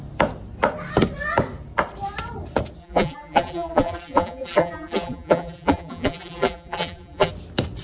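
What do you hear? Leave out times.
Wooden pestle pounding mashed banana and grated coconut in a wooden mortar.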